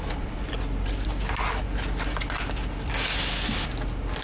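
Packaging of a diamond painting kit being handled and unpacked: scattered light clicks and rustles, with two longer sliding rustles near the end.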